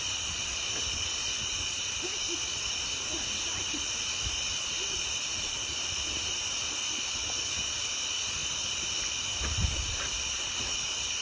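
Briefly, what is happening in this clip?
A steady high-pitched chorus of calling animals.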